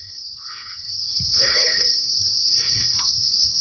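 A steady, high-pitched insect chorus that swells louder about a second in.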